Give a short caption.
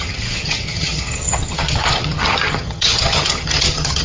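Cat eating from a small plastic dish.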